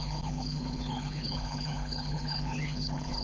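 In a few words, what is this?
frog chorus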